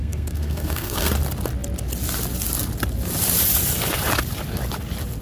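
Grass blades rustling and crackling right at the microphone as the cockatiels pick through the lawn, with scattered small clicks. It swells into a louder brushing about three and a half seconds in.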